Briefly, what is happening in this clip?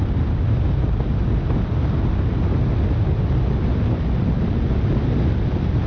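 Steady low rumble of wind buffeting the microphone of a hood-mounted camera on a Lamborghini Huracán at track speed, with the car's road and drivetrain noise beneath it.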